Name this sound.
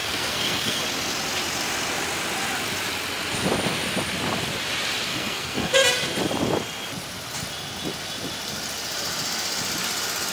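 bus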